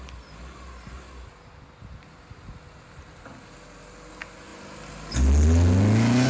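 Honda Civic hatchback's engine running low and quiet, then about five seconds in it comes on suddenly loud and revs up hard, its pitch climbing steadily as the car accelerates past.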